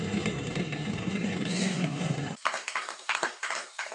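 A steady mechanical hum for about two and a half seconds cuts off suddenly, then several people clap by hand for the rest.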